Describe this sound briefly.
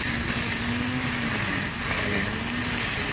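Small handheld grass trimmer's motor whirring as its head spins through grass.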